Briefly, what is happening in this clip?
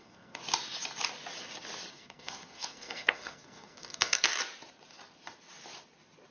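Paper rustling and brushing in short, irregular strokes as the pages and paper tags of a handmade ledger-style journal are turned and handled, with a few sharper flicks of paper.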